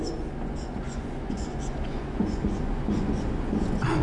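Marker pen writing on a whiteboard: a run of short strokes as arrows and figures are drawn.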